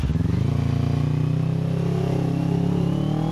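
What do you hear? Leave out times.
Motorcycle engine running at low revs.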